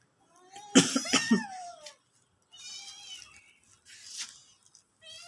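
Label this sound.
cat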